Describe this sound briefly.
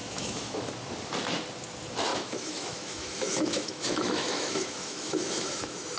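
Hand tap in a T-handle tap wrench being turned to cut thread into a drilled stud hole in a cast manifold flange.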